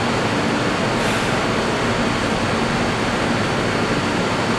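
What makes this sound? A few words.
room tone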